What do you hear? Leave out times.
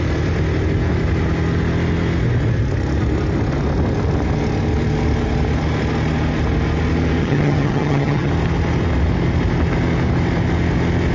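ATV engine running steadily at cruising speed on the road, under a constant rush of wind and road noise.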